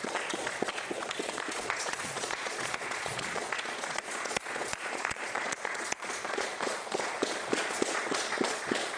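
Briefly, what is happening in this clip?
Audience applauding: a steady mass of hand claps.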